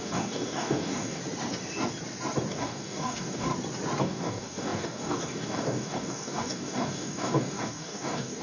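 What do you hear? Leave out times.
Cab of the 1901-built Pennsylvania Railroad 0-6-0 steam switcher No. 643 under way: a steady hiss of steam with constant irregular rattling and clanking of the cab and running gear.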